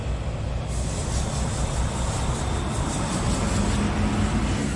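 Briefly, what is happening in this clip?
Scania R tractor unit's diesel engine idling steadily, a low rumble heard close beside the cab.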